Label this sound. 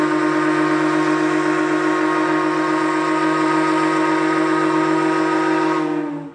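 ship whistle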